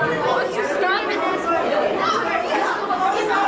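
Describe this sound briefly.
A group of children chattering and talking over one another, many voices overlapping without a break.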